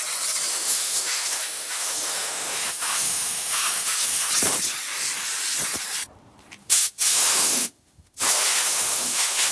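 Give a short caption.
Compressed-air blow gun hissing as it blasts dirt and debris off a removed, barn-stored VW Type 4 engine.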